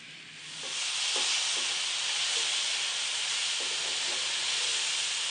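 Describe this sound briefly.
Cubes of pork neck dropped into a cast-iron skillet of hot lard and stirred with a wooden spatula: light sizzling with a few knocks.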